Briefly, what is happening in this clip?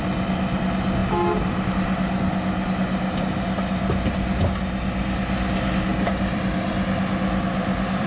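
Engine of earth-moving machinery running steadily.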